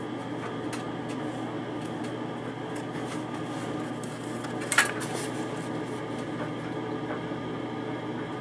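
Steady low hum with a few light clicks of handling, and one sharp clack about four and a half seconds in.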